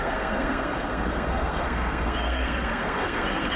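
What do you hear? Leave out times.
Steady road-traffic and wind noise heard from a moving electric scooter.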